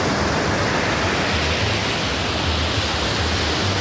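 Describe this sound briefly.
Steady rush of wind and breaking surf, with irregular low rumbling from wind buffeting the microphone.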